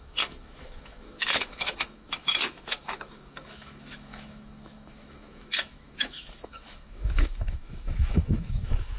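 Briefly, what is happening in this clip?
Steel combination wrench clicking and clinking against hex bolt heads as the bolts of an Allis-Chalmers D17 Diesel's belt pulley are wrenched in by hand.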